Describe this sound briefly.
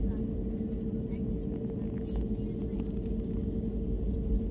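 Steady cabin noise of a jet airliner taxiing: a low rumble under a constant hum from the engines at idle and the cabin air system.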